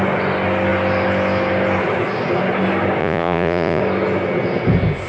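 A steady mechanical hum with a noisy rush, as of a motor or fan running, starting abruptly; a short low thump near the end.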